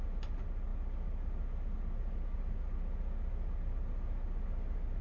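Motorcoach's diesel engine idling with a steady low rumble, heard from the driver's seat. A single light click about half a second in.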